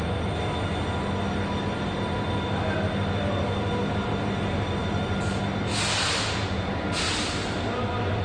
Tunis Centre, Tunis, Tunesien - tunis, main station, two trains
Standing between two train tracks at the main station. A long recording of two old trains standing at the tracks of the terminus with running engines making funny air release sounds. A third train arrives slowly driving backwards. A train service engineer positions some metal poles at the train track.
international city scapes - social ambiences and topographic field recordings